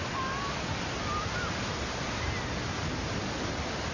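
Ocean surf washing onto a sandy beach: a steady, even rush of breaking waves.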